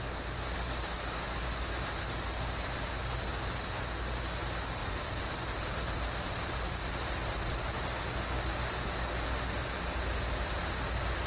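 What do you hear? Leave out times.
Steady, even hiss with a low hum underneath, unchanging throughout, with no distinct knocks or clicks standing out.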